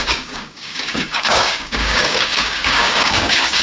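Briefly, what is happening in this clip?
Plastic wrapping rustling and crinkling, with a few sharp clicks and knocks as light plastic parts are handled on a table.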